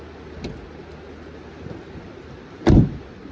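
A car door shut once, a single heavy thump about three seconds in, with a few faint clicks before it.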